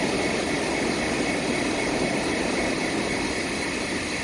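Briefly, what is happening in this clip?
New York City subway train rumbling up the tunnel and into the station, its noise growing louder as it nears. It ends with wheel clatter and a brief falling wheel squeal as the cars run alongside the platform.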